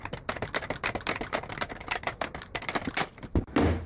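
Ratchet wrench clicking in quick, irregular runs as the bolt on a sewing-machine servo motor mount is tightened to set the belt tension, ending in a louder scrape or knock near the end.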